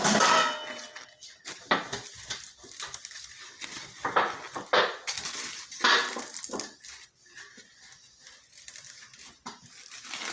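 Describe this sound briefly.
Fresh pumpkin stems and leaves being handled.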